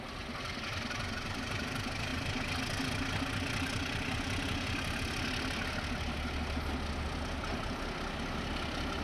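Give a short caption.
CN MLW diesel switcher and its booster slug rolling past with a covered hopper. The diesel engine drones under load, swelling as the units come close and easing off as they move away. A few short, high squeals come later.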